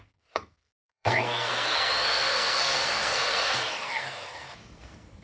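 Two short clicks, then a miter saw motor starts with a rising whine about a second in and runs steadily through a cut in a wooden board. Near the end it winds down with a falling whine as the blade coasts to a stop.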